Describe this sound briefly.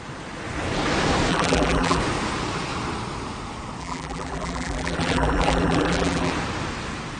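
Ocean surf.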